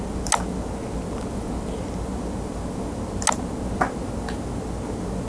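Computer mouse clicking: two sharp single clicks about three seconds apart, the second followed shortly by a fainter click, over faint room hiss.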